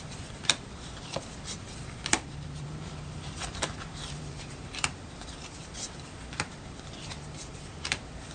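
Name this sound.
playing cards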